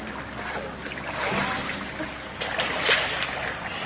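Brown bear cub splashing and sloshing about in a pool of water, with a few sharper splashes about three seconds in.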